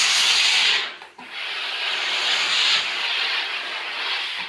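Steam iron hissing as it lets out steam onto a T-shirt sleeve: a short loud burst of about a second, then after a brief break a longer hiss of about three seconds that fades near the end.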